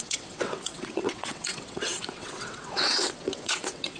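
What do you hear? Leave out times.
Close-miked chewing and biting of chicken feet off a satay skewer: many small wet clicks and crunches of skin and cartilage, with a few louder mouth noises spread through.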